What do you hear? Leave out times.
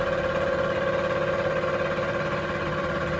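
Fiber opening machine for pillow filling running steadily: a continuous motor hum with a steady mid-pitched whine that holds unchanged throughout.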